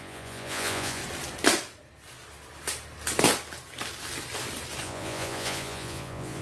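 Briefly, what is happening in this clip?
Plastic packaging and packing tape crinkling and rustling as a parcel is pulled open by hand.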